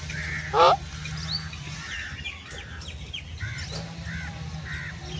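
A parakeet gives one loud, short call about half a second in, followed by several faint chirps.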